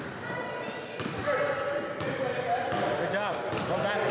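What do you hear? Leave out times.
Basketball game on a hardwood gym floor: the ball bouncing as it is dribbled, sneakers squeaking in short high chirps, and players calling out indistinctly, all echoing in the large hall.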